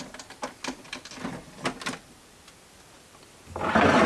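A run of plastic clicks and knocks as a Keurig coffee brewer is loaded and its lid closed. About 3.5 s in comes a loud crinkling rustle, lasting about a second, as a foil coffee bag is picked up.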